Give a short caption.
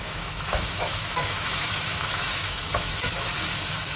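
Cabbage and bok choy sizzling as they are stir-fried in a nonstick wok, with a wooden spatula scraping and clicking against the pan at irregular moments.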